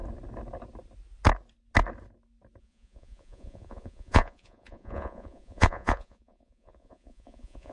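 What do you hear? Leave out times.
Paintball markers firing: several sharp pops, some in quick pairs, over a rumbling rustle of handling noise.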